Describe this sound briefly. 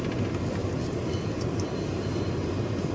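Steady low rumble of background noise, with scattered light clicks and crinkles from plastic food containers being handled.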